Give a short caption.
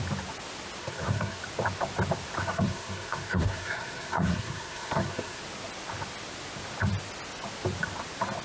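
Small waves slapping against the hull of a sit-on-top kayak floating at sea.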